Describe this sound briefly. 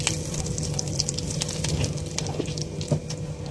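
Hot oil sizzling in a kadai as turmeric-coated boiled eggs fry, with scattered clicks of a spatula against the pan.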